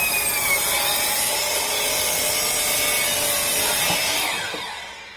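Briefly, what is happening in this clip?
A DeWalt sliding compound miter saw running at full speed and cutting through a thin wooden board.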